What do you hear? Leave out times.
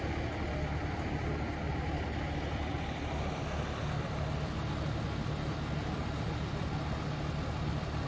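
Scania P320 fire pumper's diesel engine running steadily at the scene, a low even drone, with its hose lines charged and the pump in use.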